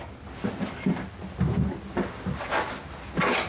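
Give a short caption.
Irregular soft knocks and rustles of things being handled and moved about in a small room.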